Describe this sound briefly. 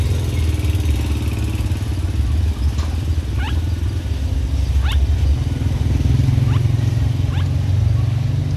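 A steady low motor rumble.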